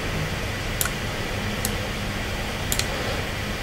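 Three faint computer mouse clicks, spaced about a second apart, over quiet room tone.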